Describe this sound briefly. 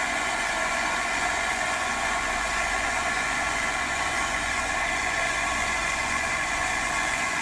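Steam escaping from a standing LNER A4 Pacific steam locomotive, No. 4498 Sir Nigel Gresley, in a loud, steady hiss.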